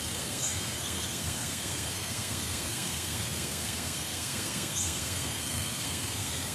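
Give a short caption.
Steady hiss of rain in tropical forest at night.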